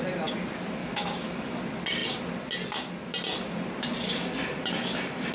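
A metal spatula or ladle scraping and clinking against a metal pan as thick chickpea curry is poured and scraped out into a stainless-steel tray. There are several short scrapes about half a second to a second apart, over a steady low hum.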